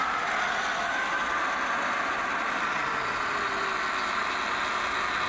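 Angle grinder running at full speed, its disc cutting tread grooves into a bald truck tyre's rubber, a steady loud whine that wavers slightly as the disc bears into the tread.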